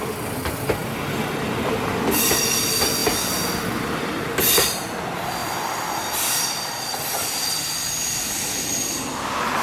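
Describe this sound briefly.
JR HB-E300 series hybrid railcar passing close by, its running gear rumbling, with a few sharp clicks from the rail joints.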